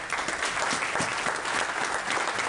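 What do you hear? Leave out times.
Audience applauding loudly.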